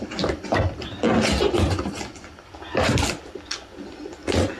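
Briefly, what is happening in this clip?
Fingers picking, scratching and tapping at a taped cardboard box, trying to pry it open: irregular short scrapes and knocks on the cardboard.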